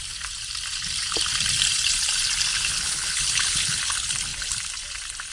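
Rainwater pouring through the spillway notch of a concrete-block dam wall and falling into the pit below: a steady trickling splash that grows louder in the middle and eases off near the end.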